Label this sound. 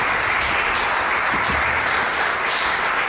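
applause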